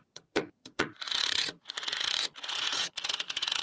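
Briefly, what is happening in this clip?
Small neodymium magnetic balls clicking and snapping together as strips of them are laid into place, with stretches of rattling and scraping as the balls roll and slide over a hard tabletop. The clicks are sharp and come in quick runs.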